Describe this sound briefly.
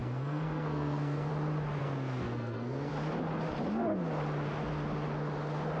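Kawasaki SX-R 1500 stand-up jet ski's four-cylinder four-stroke engine running under way with a heavy rush of wind and water.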